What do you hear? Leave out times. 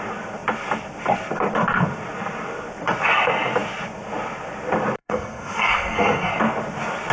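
Sewer inspection camera's push cable being pulled back out of a cast iron drain line, giving irregular clicks, knocks and short scraping rubs.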